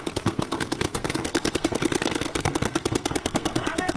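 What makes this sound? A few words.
paintball gun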